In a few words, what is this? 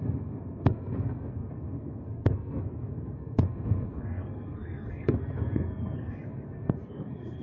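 fireworks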